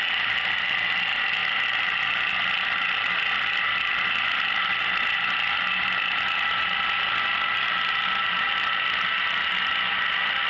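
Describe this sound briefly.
A row of small electric gear motors turning rotisserie skewers over a charcoal grill, running with a steady whirring whine and a low hum.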